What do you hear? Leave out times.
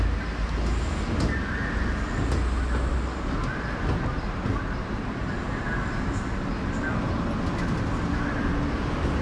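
Steady traffic noise from a busy city road: a constant low rumble.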